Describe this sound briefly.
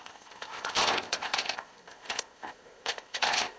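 Stiff clear plastic packaging crackling and clicking as it is pried apart by hand, with three louder bursts of crackling spread through.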